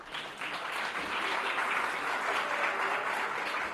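Theatre audience applauding, the clapping thickening and growing louder about a second in.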